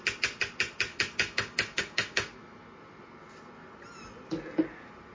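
A quick, even run of about fourteen sharp clicks, some six a second, lasting about two and a half seconds. About four and a half seconds in, a three-week-old American pocket bully puppy gives a short squeak, with a sharp knock that is the loudest sound.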